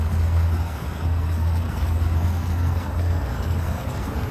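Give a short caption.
Single-jet fountain steadily splashing into its pool.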